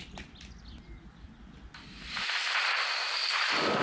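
A few faint ticks over quiet outdoor ambience. About halfway in, a rush of wind on the microphone of a bike-mounted camera rises and becomes loud near the end as the bicycle rides along the road.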